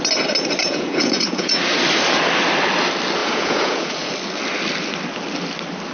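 A metal lid clinking several times against a small camping cook pot in the first two seconds, over steady wind noise.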